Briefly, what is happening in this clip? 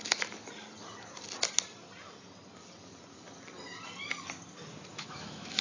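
Small knife cutting through pear and knocking on a plastic plate: a few sharp clicks.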